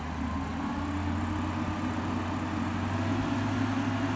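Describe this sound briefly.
Diesel engine of a truck-mounted crane running steadily.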